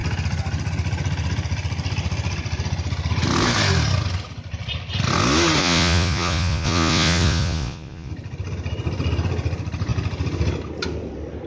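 2017 KTM RC 390's single-cylinder engine idling, then blipped three times about three and a half seconds in, each rev rising and falling quickly and the middle one loudest, before settling back to a steady idle.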